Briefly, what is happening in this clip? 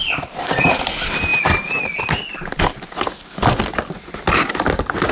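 Scissors snipping and cutting into a cardboard box, with many sharp clicks and knocks as the box and scissors are handled.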